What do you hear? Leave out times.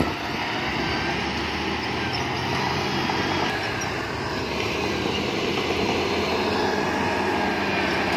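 Heavy diesel earthmoving machinery running steadily at a work site.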